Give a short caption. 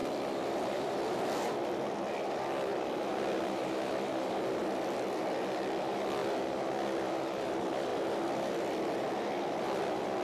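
Motorcycle engines held at steady high revs as the bikes circle the vertical wooden wall of a Well of Death, a loud, continuous, layered engine drone with no let-up.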